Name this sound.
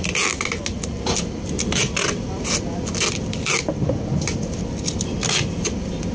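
tape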